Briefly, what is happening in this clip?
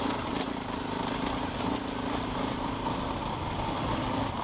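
Husqvarna dirt bike engine running at low revs on the move.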